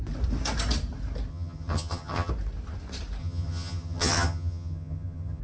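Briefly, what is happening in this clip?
Steady low rumble of a car ferry under way, heard inside a cabin, with scattered knocks and clicks.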